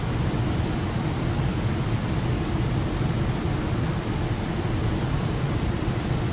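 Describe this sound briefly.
A low waterfall pouring over a rock ledge into a shallow, rocky creek: a steady, unbroken rush of falling and splashing water.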